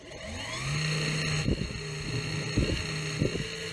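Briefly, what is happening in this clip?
CAT 235 hydraulic excavator working in sand: its steady engine and pump note steps up under load and drops back, with short knocks and scraping from the bucket and sand.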